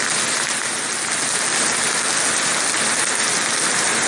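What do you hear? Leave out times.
Steady rain falling, a dense even hiss.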